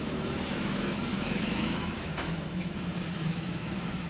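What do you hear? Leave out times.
Steady mechanical hum while diesel is pumped from a fuel-station dispenser into a JCB 3DX backhoe loader's tank.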